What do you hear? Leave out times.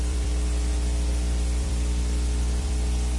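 Steady electrical mains hum with many overtones under a constant hiss. This is the background noise of a silent film's transfer, which has no sound of its own.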